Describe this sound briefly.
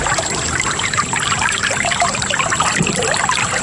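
A tractor engine running steadily, slowly getting quieter.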